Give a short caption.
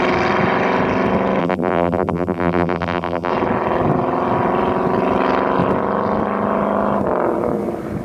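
1966 Ford flatbed truck with vertical exhaust stacks driving past and pulling away, its engine note climbing through the gears with breaks at each shift, about three in all.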